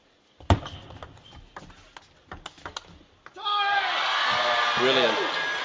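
Table tennis rally: a sharp hit, then quick clicks of the celluloid ball against bats and table for about three seconds. As the point ends, a loud shout and crowd cheering take over.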